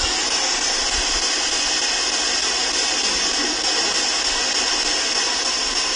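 Steady hiss with a low rumble underneath, even throughout and with no distinct events: the recording's boosted background noise.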